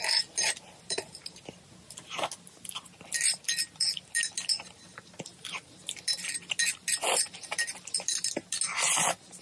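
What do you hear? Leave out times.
Close-up eating of spicy instant noodles: wet chewing with metal chopsticks clinking and scraping against a ceramic bowl, in a run of quick clicks and a few longer noisy bursts.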